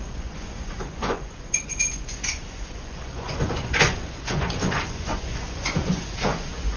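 Tools and metal parts being handled and moved about: irregular knocks and light metallic clinks, with a couple of short ringing pings about one and a half seconds in and the loudest knock about three and a half seconds in.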